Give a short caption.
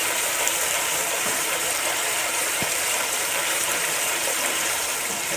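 Onion, garlic and green-chili paste sizzling in hot oil in a nonstick pan while it is stirred with a wooden spatula and roasted towards browning.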